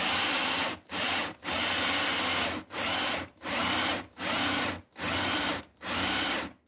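Power drill boring a 1.5-inch Forstner bit into an MDF block, run in about a dozen short bursts of half a second to a second, with brief stops between. The bit is cutting a shallow blind hole, not going all the way through.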